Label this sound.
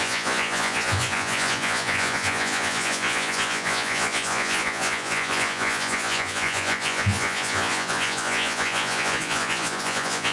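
applause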